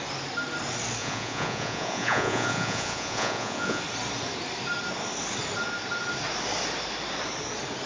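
Several 1/12-scale electric RC pan cars racing, their motors whining high and rising and falling in pitch as they speed up and slow down. Short identical beeps sound every second or so, typical of a lap-counting system registering cars as they cross the line.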